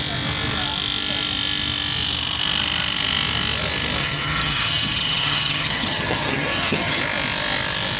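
Electric bench grinder running steadily while a shoe sole is held against its sanding wheel, giving a continuous high grinding hiss over the motor's hum.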